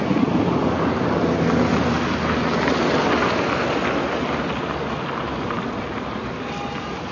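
Wind buffeting the microphone over the wash of water along a rocky shore, a steady rushing noise that eases off slightly toward the end.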